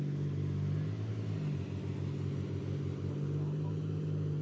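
Lamborghini Murciélago 6.2-litre V12 idling steadily, a deep, even running note that holds its pitch.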